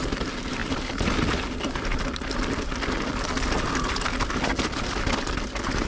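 Mountain e-bike riding over a loose, rocky gravel trail: a steady crunch and crackle of tyres on stones, with many small clicks and rattles from the bike.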